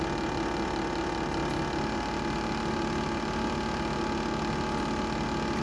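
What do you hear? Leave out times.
Small DC motor spinning a disc, its speed set by a PLC analog output, humming steadily.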